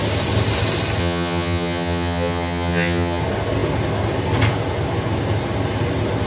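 Wok of shredded cabbage cooking over a gas stove burner just after water is poured in: a steady rushing hiss over a low hum, briefly brighter about half a second in. Two light clicks come about three and four and a half seconds in.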